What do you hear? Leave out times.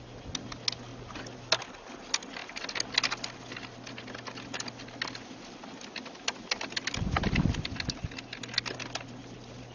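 Small clicks, taps and light rattles of hands fitting a hose and linkage parts onto an Onan generator's carburetor.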